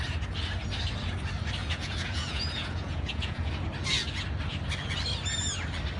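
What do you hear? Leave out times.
A flock of gulls squawking and calling as they fly over and around the water.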